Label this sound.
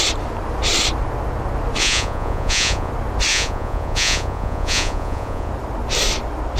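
breathing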